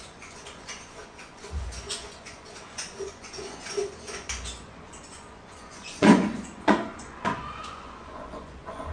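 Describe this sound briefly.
Chrome toilet flush-valve parts being handled: scattered metal clinks and knocks.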